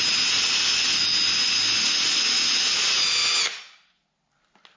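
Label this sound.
cordless drill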